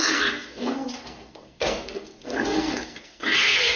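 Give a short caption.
Maltese terrier puppy growling and snarling in repeated short, loud bursts while water splashes in the bathtub: an angry reaction to being bathed.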